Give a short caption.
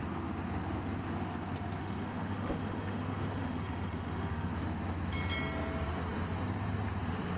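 Heavy diesel engines of a wheel loader and a tanker truck running steadily as the loader works against the truck bogged in mud.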